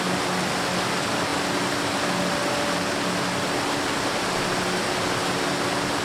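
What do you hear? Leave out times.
Rushing water, a loud steady rush like a waterfall, with a few faint low held tones coming and going underneath.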